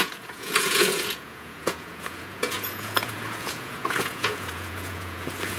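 Heavy canvas bag being handled and lifted from a table: cloth rustling with a few light clicks and knocks from its metal rings and the table.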